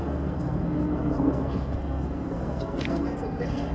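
Outdoor city noise on a bridge: a steady low rumble of road traffic with an engine hum that comes and goes, and brief snatches of passers-by talking. No bell strikes; Big Ben stays silent while its tower is under renovation.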